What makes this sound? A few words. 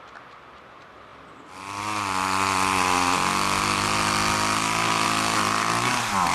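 chainsaw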